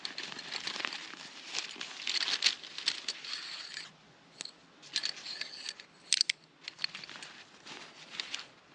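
Rustling of a fabric stuff sack as hands open it and draw out metal tent pegs, with two sharp clicks about two-thirds of the way through as the pegs knock together.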